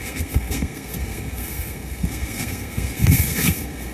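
Needle and thread being pulled through fabric stretched taut in an embroidery hoop: soft scratching and rubbing, with a sharper tap a little over three seconds in.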